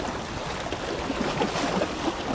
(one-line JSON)
{"title": "Muelle, Veracruz - Waves crashing on the rocks in Veracruz", "date": "2017-11-18 17:30:00", "description": "Waves crashing on some concrete rocks at the entrance of the port of Veracruz (Mexico). Microphones very close from the water.", "latitude": "19.20", "longitude": "-96.12", "altitude": "1", "timezone": "America/Mexico_City"}